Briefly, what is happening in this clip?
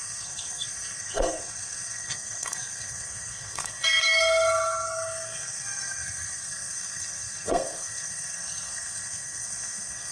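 Baby chicks peeping faintly over a steady high buzz of insects.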